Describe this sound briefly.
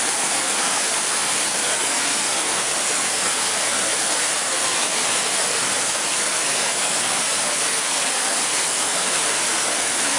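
Small waterfall cascading down a rocky face, a loud, steady rush of falling water with a hissy, high-pitched character.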